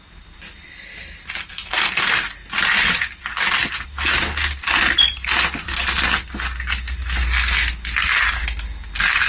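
Paper cake liner and baking paper crinkling and rustling as hands peel and pull them from around a cake. The rustles come in irregular bursts, starting about a second in.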